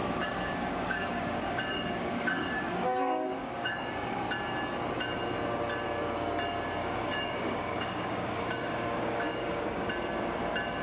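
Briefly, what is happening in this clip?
Two EMD F40PH diesel locomotives lead a passenger train past, engines running steadily.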